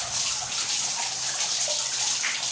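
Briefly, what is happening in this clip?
Water splashing and pouring as a person washes for Islamic ablution (wudu), scooping water from a basin over hands, face and feet.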